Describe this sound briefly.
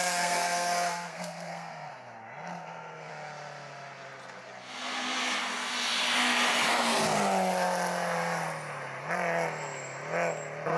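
Racing car engine at full throttle on a hill-climb course.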